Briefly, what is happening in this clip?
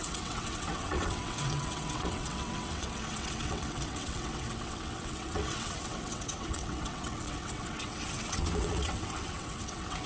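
Tortillas frying in oil in a cast-iron skillet: a faint, steady sizzle, with a few short knocks of the wooden spoon and spatula against the pan and food.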